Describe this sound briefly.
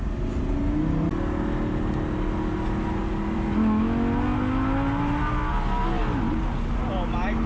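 Lamborghini Gallardo's V10 engine heard from inside the cabin, pulling under acceleration and cruising: its pitch climbs and drops back several times at the gear changes, holding steady in between.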